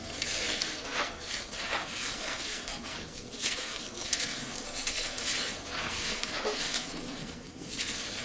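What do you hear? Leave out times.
Dry red dirt clods crumbling and crunching under fingers, with loose gritty soil rubbed and scraped against the floor and grains trickling from the hands. The crackling is irregular and continuous, with no steady rhythm.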